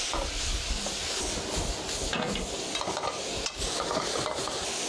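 Steel ladle stir-frying pork slices, green peppers and dried cowpeas in a hot iron wok: steady sizzling with scraping and several sharp clanks of the ladle on the wok.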